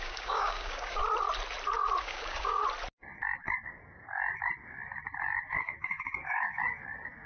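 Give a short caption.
Frogs croaking.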